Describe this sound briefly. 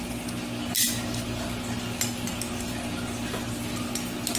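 Small metal clicks of a flathead screwdriver and clutch parts as the clutch shoes and springs are pried off a Kyosho KE25 nitro engine's flywheel.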